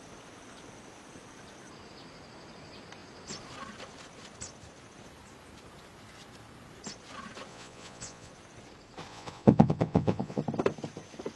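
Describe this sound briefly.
Stones and wood being handled and set down: a few scattered single knocks.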